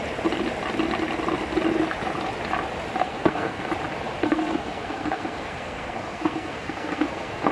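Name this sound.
flowing water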